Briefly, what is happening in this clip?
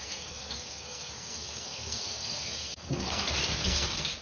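Water running from a bathtub's handheld shower, a steady hiss.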